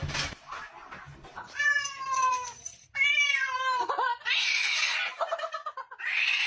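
Angry domestic cat yowling in long, wavering, falling calls, broken by two short hisses: a cat's aggressive, jealous display.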